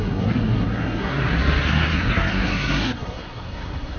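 Outdoor street ambience: a steady hissing wash, most likely fountain water splashing, over a low rumble. It cuts off abruptly about three seconds in, leaving quieter street noise.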